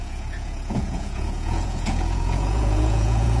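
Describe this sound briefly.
JCB 3DX backhoe loader's diesel engine running under hydraulic load.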